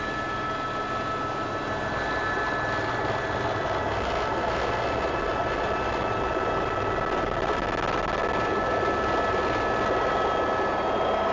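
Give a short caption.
Helicopter in flight heard from inside the cabin: loud, steady engine and rotor noise with a thin, steady high whine.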